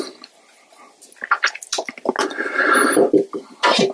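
Watercolour brush stirring and scrubbing wet ultramarine blue in a paint-box mixing well: soft, wet, squishy strokes, with a few small clicks near the end.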